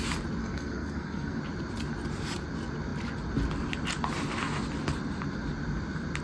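Scattered light clicks and crinkles of a plastic bento box and food being handled, over a steady low background rumble.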